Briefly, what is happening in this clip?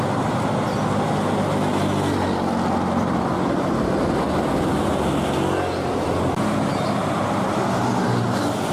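Road traffic: a heavy diesel truck's engine running with steady low engine tones and tyre noise, and motorcycles passing.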